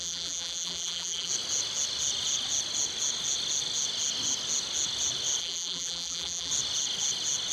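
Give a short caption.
Chorus of calling insects, crickets among them.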